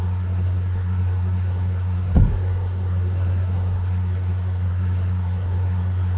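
Steady low hum from the recording, with a single knock a little under halfway through.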